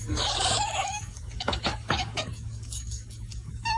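Kitten meowing: a raspy, drawn-out cry in the first second, then a few sharp taps, and short high chirps near the end, over a steady low hum.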